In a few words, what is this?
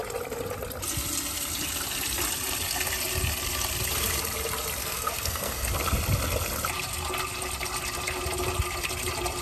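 watering can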